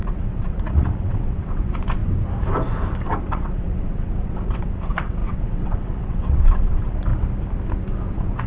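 Plastic comic-book bags crinkling and rustling as a stack of bagged comics is handled and shifted, with scattered light clicks and taps, over a low steady hum.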